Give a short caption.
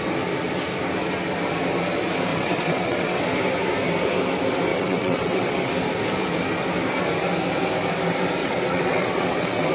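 Handheld gas blowtorch burning steadily as it singes the hair off a dog carcass.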